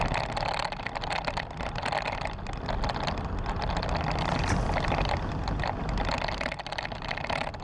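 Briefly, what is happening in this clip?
Jeep Wrangler driving along a dirt off-road trail: a steady rumble of running gear and tires on rough ground, thick with constant small clatters and rattles.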